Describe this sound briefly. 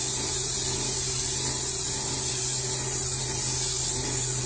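Airless paint sprayer gun spraying with a steady loud hiss.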